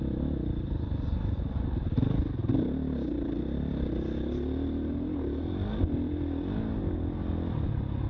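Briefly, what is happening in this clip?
Motocross dirt bike engine heard up close from the bike, revving up and dropping off again and again as the rider accelerates out of turns and over jumps and shuts off before them, with clatter and scraping from the bike over the rough track.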